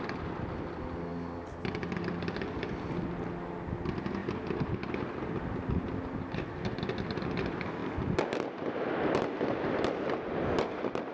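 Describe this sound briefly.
Fireworks display.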